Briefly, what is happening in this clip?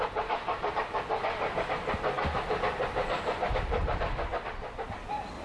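Steam locomotive working.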